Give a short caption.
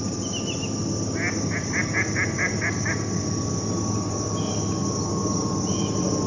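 Steady outdoor chorus of crickets and other insects, a continuous high trill.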